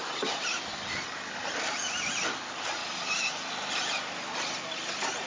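Radio-controlled short course trucks racing on a dirt track: their motors and drivetrains make thin high-pitched whines that rise and fall as the trucks accelerate and slow down, over a steady rushing noise.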